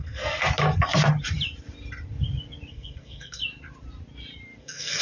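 A few light knocks and scrapes as a steel combination square is handled and set against a plywood sheet, then a longer scrape about four and a half seconds in as it is slid along the board. Faint bird chirps sound in the background.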